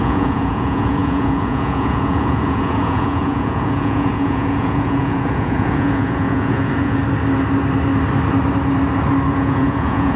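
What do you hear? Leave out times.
Two GE diesel-electric freight locomotives, an ES44AC leading, approaching and drawing alongside.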